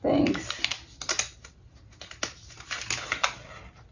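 A small folded slip of paper being unfolded by hand: a scattering of soft, sharp paper crackles. A short vocal sound comes just after the start.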